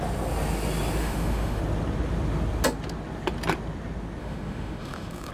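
Metal clanging from aluminium tea kettles: three sharp clanks about two and a half seconds in, over a steady background hiss and hum.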